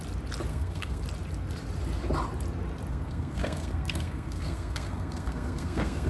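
Spoon stirring a thick sauce of ham, tomato and pepper in a pan: soft wet squishing with scattered light clicks, over a steady low hum.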